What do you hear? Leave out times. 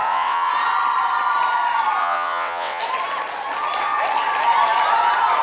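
Studio audience applauding, with cheering voices over the clapping.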